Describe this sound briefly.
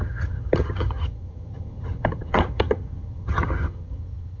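A hydraulic crimping tool being handled and set into its moulded hard plastic carrying case: a string of sharp knocks and clicks with soft scraping between them.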